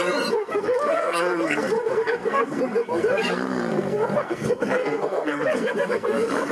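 A dense, continuous chorus of overlapping calls from spotted hyenas and lions mobbing a kill: high calls sliding up and down in pitch, over deeper calls that repeat about once a second.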